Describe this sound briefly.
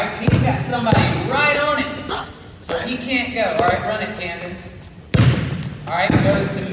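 A basketball bouncing on a hardwood gym floor: several separate thuds.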